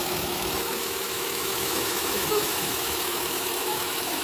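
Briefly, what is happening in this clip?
Robot vacuum running on a tile floor: the steady whirring hum of its suction motor and spinning brushes.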